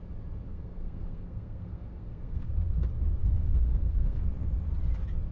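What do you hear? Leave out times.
Cockpit noise of a Dassault Falcon 7X bizjet on landing: a steady rush of engine and airflow.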